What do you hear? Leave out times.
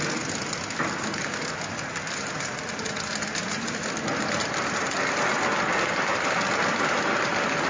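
Automatic flow-wrap bun packing machine running.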